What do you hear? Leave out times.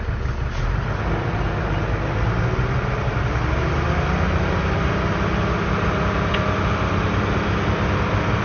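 Heavy diesel machine engine revving under load.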